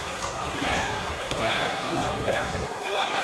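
Live pitch-side sound of a football match in play: players shouting and calling to each other, with a few dull thuds of the ball being kicked.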